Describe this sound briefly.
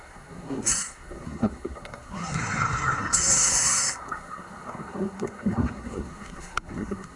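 Scuba diver breathing through a regulator underwater.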